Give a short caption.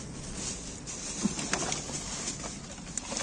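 Plastic bags and paper rustling and crinkling as hands dig through rubbish.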